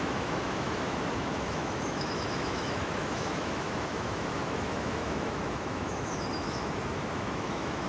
Pasiliai, Lithuania, windy soundscape
strong wind day...
Panevėžio apskritis, Lietuva, March 2020